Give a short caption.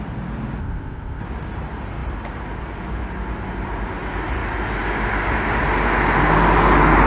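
An Embraer 170 jet's twin General Electric CF34 turbofans running as the jet taxis down the runway.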